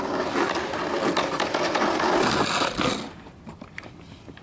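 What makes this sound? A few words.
skateboard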